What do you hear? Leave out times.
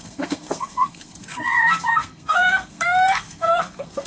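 Backyard hens clucking as they feed.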